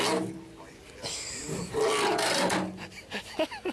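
A man's voice: two bouts of laughter and a few short, unclear syllables.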